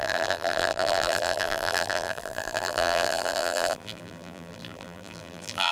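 A long drink of Dr Pepper sucked up through a straw from a lidded cup: a steady sucking noise that lasts about four and a half seconds and cuts off suddenly. A brief breathy sound follows near the end.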